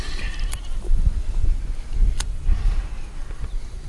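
Sheep bleating, once near the start and again more faintly about three seconds in, over a low wind rumble on the microphone. Two sharp clicks are also heard.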